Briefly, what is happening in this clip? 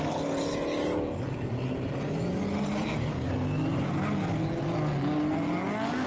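Drift cars' engines revving hard, the pitch climbing and dropping again and again as they are driven sideways through a corner, with tyres squealing.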